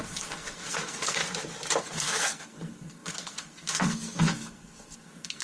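Paper envelope and plastic packaging rustling and crinkling in irregular scrapes and crackles as a mailed package is opened and its contents handled.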